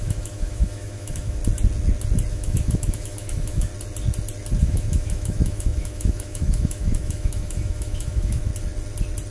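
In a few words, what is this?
mouse wheel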